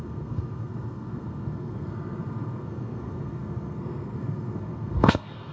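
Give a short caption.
Steady low rumble of car wash machinery heard from the hallway beside the wash bay.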